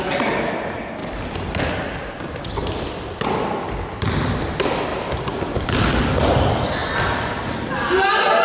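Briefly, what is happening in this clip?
Basketball being dribbled and bounced on a wooden gym floor, the bounces echoing in a large hall, with short squeaks of sneakers on the floor at times.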